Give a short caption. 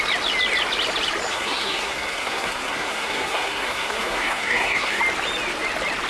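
Steady rush of running water like a stream.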